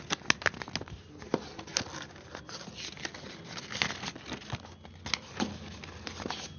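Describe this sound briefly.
Paper and taped cardboard packaging crinkling and rustling as a parcel is handled and unwrapped by hand, with irregular sharp crackles.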